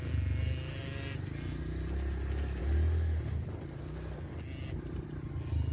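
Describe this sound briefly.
Dirt bike engine running under way, its revs rising and falling several times as it is ridden.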